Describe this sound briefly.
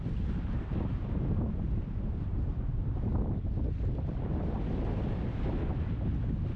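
Wind buffeting the camera microphone in a steady, heavy rumble.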